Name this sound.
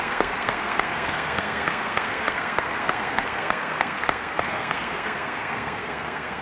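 applause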